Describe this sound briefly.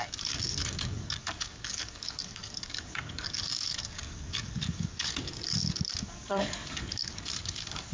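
Poker chips clicking and clattering as players handle their stacks at the table: many short, sharp clicks at irregular intervals, with faint murmured table talk underneath.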